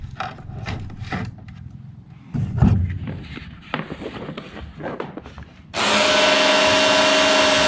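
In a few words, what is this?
belt sharpener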